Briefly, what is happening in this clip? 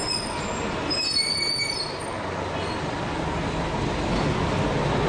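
Elevated subway train passing on the steel structure overhead, growing louder.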